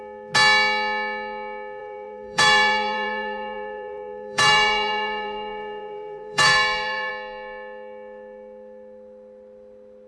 Bouchain (Nord)
Carillon de l'église St-Quentin
Ritournelles automatisées + 10h.